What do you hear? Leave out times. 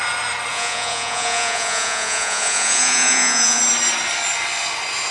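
Electric motor and propeller of a Super Bandit depron parkjet RC model flying past.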